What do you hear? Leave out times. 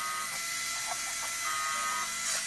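Wall-climbing remote-control toy car on a ceiling, its small electric motors running with a steady buzz. A higher whine starts and stops several times.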